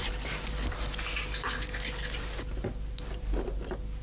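Thin wooden planking strips and small tools handled against a wooden scale model ship's hull: faint, scattered light clicks and taps, over a faint steady hum.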